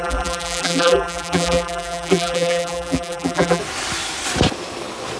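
Metal spatula scraping and knocking against a steel kadai (wok) as a thick meat curry is stirred, in irregular strokes that stop about four and a half seconds in.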